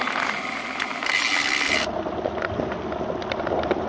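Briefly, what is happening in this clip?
Bicycle riding on wet city streets: tyres hissing on the wet road and the rear freewheel hub ticking.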